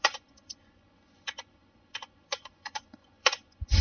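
Typing on a computer keyboard: a scatter of separate key clicks, with a short pause about a second in.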